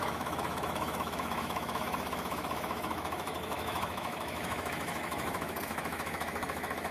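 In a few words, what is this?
motor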